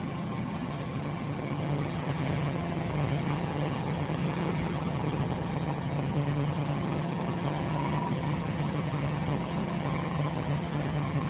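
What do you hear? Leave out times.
Interior drone of a NABI 40-foot transit bus's Cummins ISL9 diesel engine under way, heard on board.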